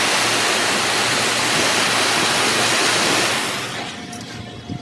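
Steady hiss of a gas torch flame burning a Peep marshmallow, dying away about three and a half seconds in, leaving a few faint ticks before the sound cuts off.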